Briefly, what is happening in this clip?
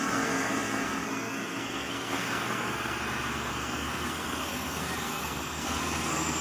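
Heavy diesel trucks driving past close by, one after another, with engines running and tyre noise on the road.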